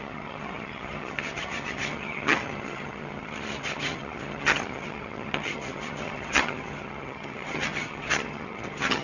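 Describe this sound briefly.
A hand rubbing a non-woven waxing strip down over wax on the skin of an arm: a faint steady rubbing with scattered sharp clicks and crackles from the strip.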